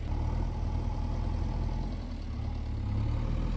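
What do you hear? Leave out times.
JCB 3DX backhoe loader's diesel engine working, its revs rising and falling again and again under load.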